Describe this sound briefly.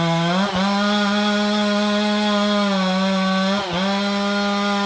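Husqvarna 375 XP two-stroke chainsaw with a 28-inch bar cutting spruce at full throttle, its pitch dipping under load.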